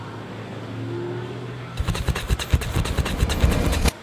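A motor hum building up for about two seconds, then from about halfway a loud, rapid, uneven clatter that stops abruptly.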